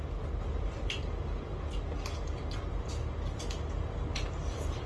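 Close-up eating sounds: wet chewing and lip smacks while eating rice and leafy greens, heard as scattered soft wet clicks over a low steady hum.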